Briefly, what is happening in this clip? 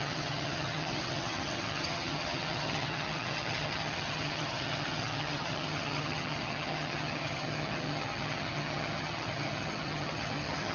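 Steady running noise of a twin-screw extrusion compounding line.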